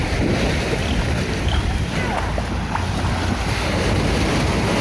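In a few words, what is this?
ocean waves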